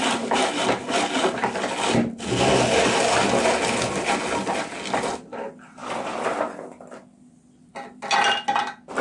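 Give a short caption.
Walnuts being ground in a hand-cranked rotary drum grater, making a steady rasping scrape while it is cranked fast.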